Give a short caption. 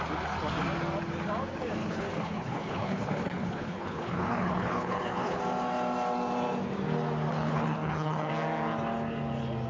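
Rallycross cars racing on the circuit, their engines revving hard and dropping back with each gear change and corner, the pitch rising and falling again and again.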